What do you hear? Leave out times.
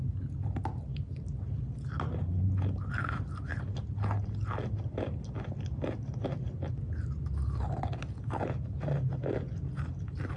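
Close-up biting and crunchy chewing of a chunk of edible chalk: many sharp crunches in quick succession over a steady low hum, the recording sped up.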